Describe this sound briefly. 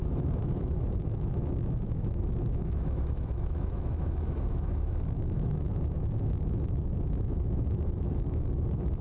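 Steady low rumble of a car driving at road speed, heard from inside the cabin: tyre and engine noise.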